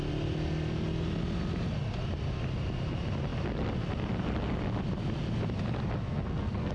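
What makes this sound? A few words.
motorcycle engine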